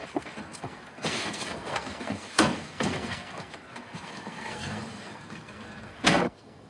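Car doors slamming shut, with a couple of sharp knocks about two seconds in, then the car's engine running low, and a loud short burst near the end.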